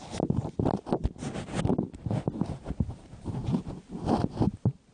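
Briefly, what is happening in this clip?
Handling noise close to the microphone: irregular rubs, scrapes and knocks, with no steady sound underneath.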